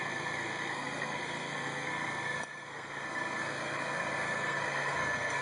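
A steady mechanical hum, like a motor or engine running, with a thin high whine over it. It drops suddenly about two and a half seconds in, then builds back up over the next couple of seconds.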